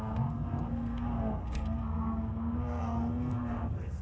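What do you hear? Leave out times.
Low, steady rumble of 4x4 engines running.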